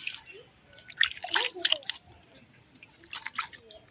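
Raw whole fish being washed by hand in a steel dish: water from a mug dribbles and splashes over them in three short bursts of wet splashing and dripping, with quiet between.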